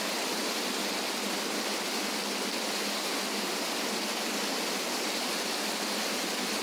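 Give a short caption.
Small waterfall pouring over rock ledges into a river pool: a steady, even rush of falling and churning water with no deep rumble.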